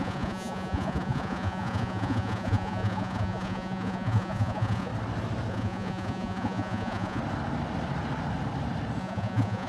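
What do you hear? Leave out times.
Freight train diesel locomotives running steadily, heard from a car driving alongside, mixed with road noise. The sound is a loud, even drone with no change in pace.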